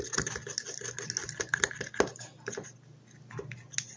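Wooden chopstick stirring persimmon paste in a small plastic bottle: faint, irregular clicks and taps as the stick knocks against the bottle's sides and mouth.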